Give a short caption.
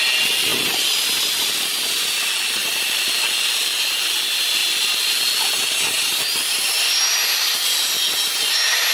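Electric angle grinder grinding the edge of a small steel plate. The high motor whine dips and rises in pitch as the disc is pressed into the metal.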